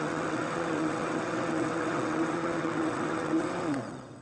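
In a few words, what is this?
blender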